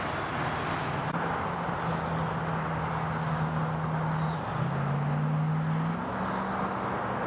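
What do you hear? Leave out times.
Freeway traffic: a steady rush of tyres and engines from many vehicles, with the low hum of nearby engines.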